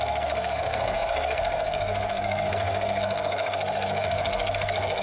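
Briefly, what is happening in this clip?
Battery-operated toy gun firing continuously: a rapid, steady rattle with a constant buzzing tone.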